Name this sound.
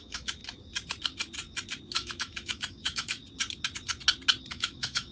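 knife scraping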